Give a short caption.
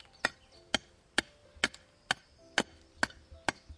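A knife chopping and shaving a wooden stick.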